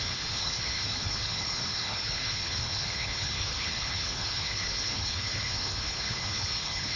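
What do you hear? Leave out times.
Crickets chirping: a steady high-pitched trill with a fainter, evenly pulsing chirp lower down.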